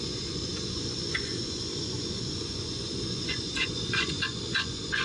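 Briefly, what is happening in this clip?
Squid stir-fry sizzling steadily in a frying pan.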